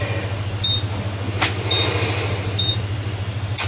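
Short high-pitched key beeps from a printer's control-panel buttons as its menu is stepped through, three of them about a second apart, with a couple of sharp clicks and a low steady hum underneath.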